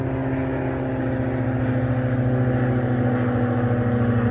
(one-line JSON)
{"title": "Veerweg, Bronkhorst, Netherlands - Kunstgemaal Aeroplane attacking Geese", "date": "2021-01-06 15:55:00", "description": "Aeroplane, geese. Road and river traffic in distance\nZoom H1.", "latitude": "52.07", "longitude": "6.17", "altitude": "6", "timezone": "Europe/Amsterdam"}